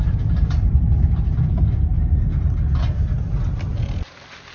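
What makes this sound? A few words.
vehicle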